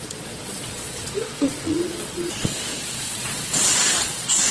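Spoon stirring crunchy fried boondi with peanuts and curry leaves in a metal bowl: a dry rustling clatter that starts about three and a half seconds in and grows louder. Before it there is only a faint click.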